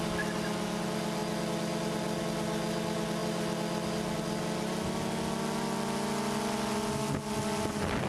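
DJI Phantom 2 quadcopter's motors and propellers running at a steady pitch in flight, heard from the GoPro mounted on the drone. Near the end the steady tone breaks up into a rougher rush of noise.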